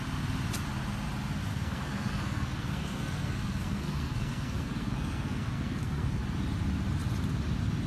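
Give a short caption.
Steady low rumble of distant road traffic.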